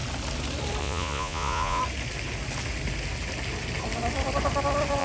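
Domestic hens calling softly: a short call a little over half a second in, then a longer, drawn-out call from about three and a half seconds in.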